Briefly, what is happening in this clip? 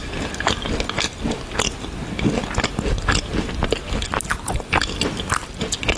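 A macaron bitten into and chewed close to the microphone: a steady run of small, sharp crunches and mouth clicks from the shell and filling being chewed.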